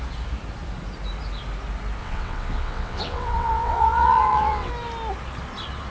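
Domestic cats yowling at each other in a standoff before a fight: drawn-out, wavering caterwauls that overlap, loudest from about three to five seconds in.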